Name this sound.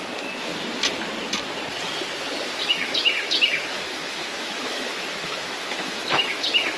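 water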